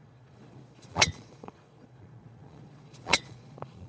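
Two sharp cracks of a driver's clubhead striking a golf ball off the tee, about two seconds apart, each followed by a fainter tick.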